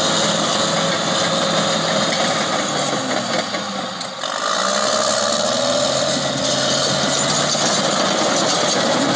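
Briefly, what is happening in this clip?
Caterpillar D6R XW crawler dozer's diesel engine running and repeatedly revving up and down as the machine drives and pivots.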